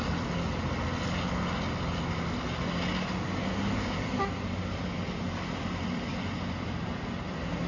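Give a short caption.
Terex RH170 hydraulic mining front shovel's diesel engines and hydraulics running steadily and heavily while it digs and swings.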